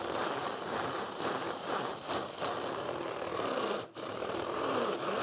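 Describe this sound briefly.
Mollar MLR-CID20500-U cordless impact drill hammer-drilling into a concrete block with a long masonry bit.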